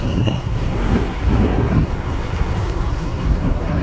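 Wind buffeting the microphone of a helmet-mounted camera on a moving bicycle: a steady, irregular low rumble with faint road noise underneath.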